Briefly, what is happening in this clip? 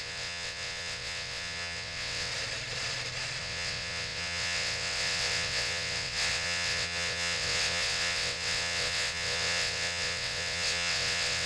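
Motorcycle on the move, recorded from the bike: a steady engine drone under constant wind and road rush, the engine note shifting a little now and then.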